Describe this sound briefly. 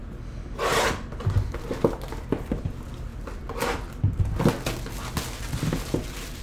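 Plastic shrink wrap being torn and crinkled off a sealed cardboard trading-card box, with light knocks as the box is handled on the table.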